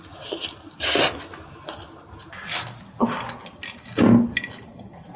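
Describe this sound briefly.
Close-miked eating of japchae glass noodles.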